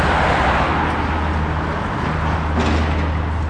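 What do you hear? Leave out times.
Street traffic.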